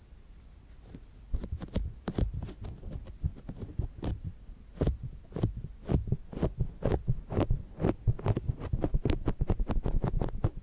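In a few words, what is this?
makeup sponge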